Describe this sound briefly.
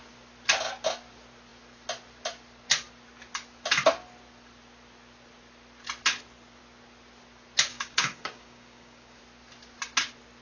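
Zenith Space Command mechanical ultrasonic remote control clicked again and again, its hammer striking a tuned aluminum rod to send the 38.75 kHz mute tone while the receiver's coil is peaked.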